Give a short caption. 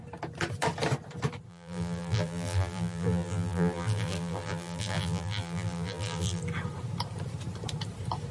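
Close-miked eating of chocolate cake: soft chewing and biting with scattered fork clicks.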